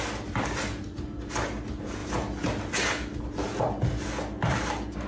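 A utensil scraping and tapping in a plastic mixing bowl, cutting butter into a crumbly brown sugar and flour streusel mix: soft irregular scrapes with light knocks, louder near the end.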